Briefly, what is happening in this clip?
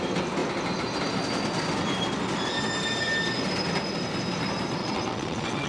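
A long train rolling past on the rails, with a steady rumble of wheels on track and many brief high-pitched wheel squeals coming and going.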